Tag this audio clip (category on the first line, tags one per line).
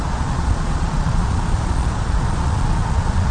Soundscapes > Nature
alice-holt-forest
natural-soundscape
raspberry-pi
soundscape
phenological-recording
meadow
nature
field-recording